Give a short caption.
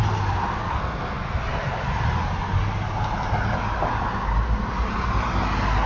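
Street traffic: cars passing by one after another with steady tyre and engine noise.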